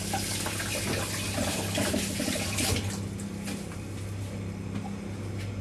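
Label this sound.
water tap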